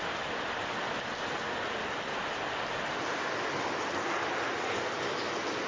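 Heavy rain falling steadily, an even hiss of drops.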